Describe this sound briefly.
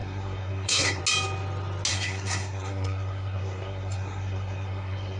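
Metal ladle scraping and knocking in a metal frying pan while scooping out fried shallots.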